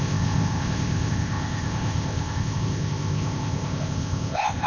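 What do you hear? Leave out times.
Steady outdoor background rumble and hiss.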